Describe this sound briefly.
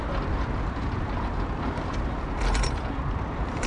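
Riding noise from an old, rusty bicycle on a city bike path.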